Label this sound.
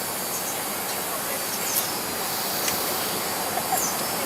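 insects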